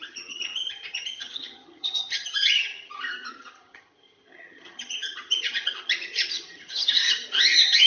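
Cockatiel chirping and whistling in rapid, quickly changing calls: one bout of about three seconds, a short pause, then a second, louder bout.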